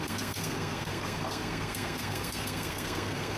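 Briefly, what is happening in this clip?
Mustard oil heating in an aluminium kadai over a gas burner: scattered faint crackles over a low steady hum.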